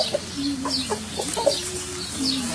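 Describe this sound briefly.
Chicken clucking.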